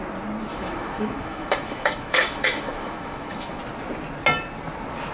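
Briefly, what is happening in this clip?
A spoon clinks and scrapes against a ceramic dish and a metal pot as grated banana dough is scooped out and dropped into the pot in lumps.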